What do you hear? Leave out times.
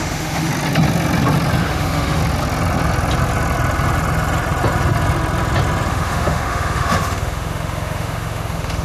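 Tractor's diesel engine running steadily while the front loader works, with a few knocks and clanks.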